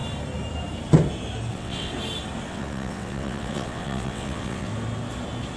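Steady low rumble of street traffic, with a single sharp knock about half a second in.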